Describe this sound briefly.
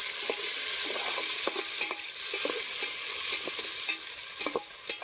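Shallots, cumin seeds and peppercorns sizzling in hot oil in an aluminium pot, stirred with a metal ladle that scrapes and knocks against the pot's sides and bottom.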